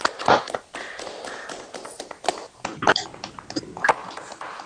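Hands clapping in applause: a run of irregular claps, strongest in the first half second and thinning out after about four seconds, heard over a Zoom video call.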